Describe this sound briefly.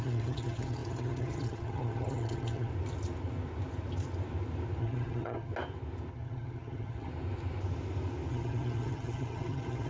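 Mussels simmering in a stainless steel pot over a steady low hum.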